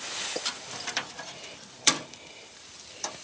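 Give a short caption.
Door of a small metal wood-burning tent stove being swung shut and latched.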